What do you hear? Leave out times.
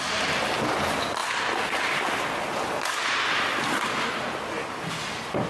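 Hockey sticks clacking sharply against the puck and the rink floor over a steady rolling hiss of skates.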